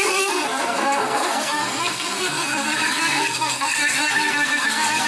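Air-powered cutting tool running against the sheet-steel rocker panel of a car, a buzzing whine that wavers in pitch as it bites into the metal.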